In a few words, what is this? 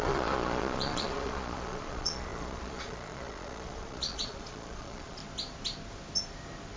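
goldfinch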